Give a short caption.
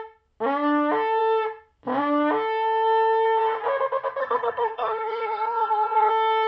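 A large shofar is blown in a series of loud blasts, each jumping from a low note up to a higher one.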